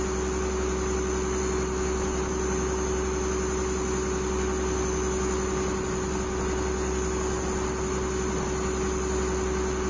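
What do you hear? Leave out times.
Fishing boat's engine running steadily at constant speed: a loud, unchanging drone with a strong steady hum.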